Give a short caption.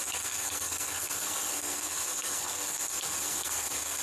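Vegetable Manchurian balls deep-frying in hot oil in a kadhai: a steady sizzle with scattered small pops.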